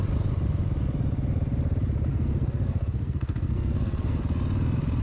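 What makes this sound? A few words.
motorcycle engine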